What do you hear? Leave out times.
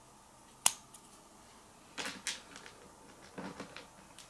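K'nex plastic rods and connectors being snapped and pressed together by hand: scattered sharp clicks.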